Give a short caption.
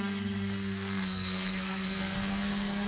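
Quadcopter's electric motors and propellers whirring as heard from its own onboard camera, the pitch wavering up and down as the throttle changes. Wind buffets the microphone in short gusts.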